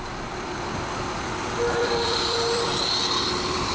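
Emergency vehicles' engines idling: a steady engine rumble with a faint hum, and a short higher tone joining for about a second midway.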